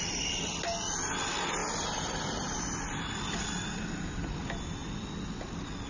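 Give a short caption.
Electric RC rally car (Celica GT-Four, 1997 Monte Carlo livery) on its stock motor.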